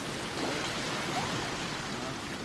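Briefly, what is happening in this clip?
East Sea surf washing on the beach: a steady hiss of broken waves running up and draining back, with faint distant voices.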